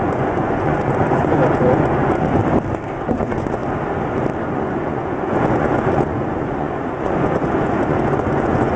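Steady road and tyre noise heard inside a moving car's cabin.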